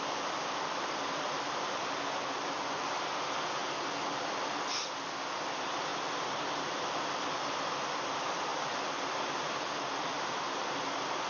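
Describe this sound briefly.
Steady rushing of water as a canal lock chamber floods, the water churning up into the chamber.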